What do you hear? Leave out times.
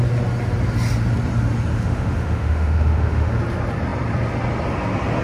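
Street traffic: a low car-engine hum.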